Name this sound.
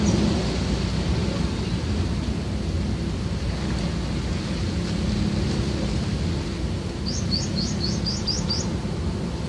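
bird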